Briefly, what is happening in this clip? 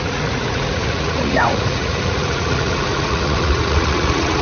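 The 1.4-litre four-cylinder petrol engine of a 2018 Hyundai Accent idling steadily, heard close up over the open engine bay.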